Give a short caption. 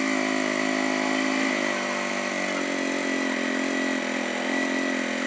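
Air-cooled motorcycle engine running steadily at a raised speed of about 3000 rpm, with its tappets set too tight so that it heats up fast; the footage is sped up to double speed. A thin steady whine sits above the engine note.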